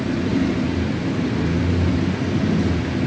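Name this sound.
rumble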